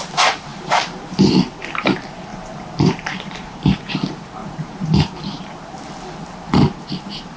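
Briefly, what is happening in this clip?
French bulldog snoring in its sleep.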